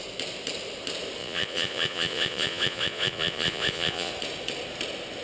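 Airsoft electric gun, a Cybergun Thompson M1A1, firing a fast string of about sixteen shots, roughly seven a second, starting about one and a half seconds in and lasting a couple of seconds.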